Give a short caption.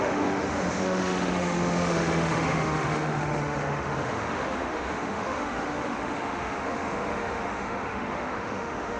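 Jet airliner engines running loudly at an airport runway.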